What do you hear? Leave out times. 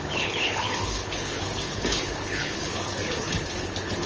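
Water from a garden hose spraying onto a car's body and splashing and dripping onto a concrete floor, an even hiss with a couple of short knocks.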